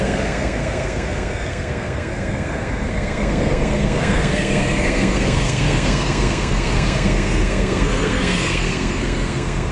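Steady engine rumble and road noise from vehicles on the move, with two brief swells in the hiss about four and eight and a half seconds in.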